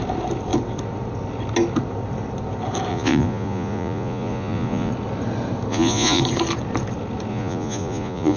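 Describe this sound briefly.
A blade scraping and clicking irregularly along the edge of a cracked iPhone 7 LCD, cutting away leftover glue, paint and plastic.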